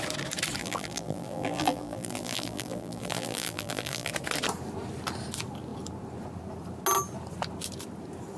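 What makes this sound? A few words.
spray can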